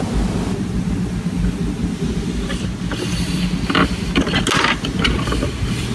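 Toy merry-go-round's small motor humming faintly and steadily as it turns, with a light click about four seconds in and a sharper click soon after.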